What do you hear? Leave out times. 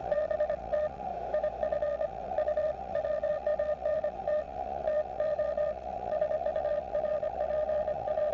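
Morse code (CW) signal on the 20-metre amateur band heard from a Xiegu X6100 transceiver's speaker: a single tone of about 600 Hz keyed on and off at around 24–25 words per minute, over a steady hiss of band noise.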